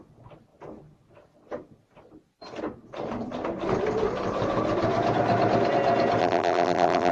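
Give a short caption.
Domestic electric sewing machine: a few light clicks and knocks.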